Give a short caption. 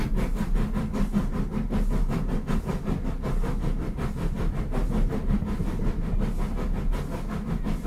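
Steam-hauled heritage passenger train running steadily along the line, heard from the coaches behind locomotive 43924, a Midland-design 4F 0-6-0: continuous rumble of wheels on rail with rapid rhythmic beating.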